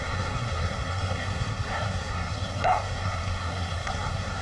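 Steady hiss and hum of an old film soundtrack, with one sharp thump a little past the middle.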